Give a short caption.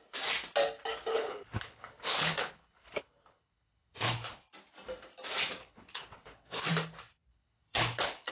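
Bolt-action mega-dart Nerf blaster being breech-loaded and fired repeatedly: clusters of sharp plastic clacks from the bolt being worked and darts being loaded, with the shots coming as short clacks carrying a low thud, and plastic cups knocked down by the darts.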